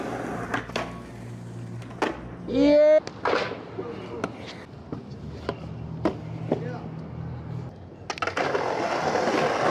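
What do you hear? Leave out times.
Skateboard urethane wheels rolling on concrete in two long stretches, with many sharp clacks of the deck's tail popping and the board landing.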